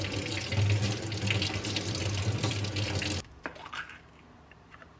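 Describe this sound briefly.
Light clicks and knocks of plastic packaging being handled.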